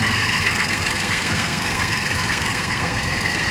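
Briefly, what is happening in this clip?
Engines of a JCB backhoe and a laterite stone-cutting machine running steadily, a low rumble under a high whirring band.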